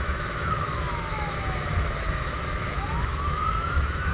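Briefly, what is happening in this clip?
Fire truck siren wailing.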